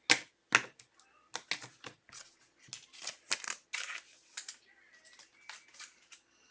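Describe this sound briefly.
Trading cards and their packaging being handled on a tabletop: scattered light clicks and taps, with a few short stretches of wrapper crinkling and tearing.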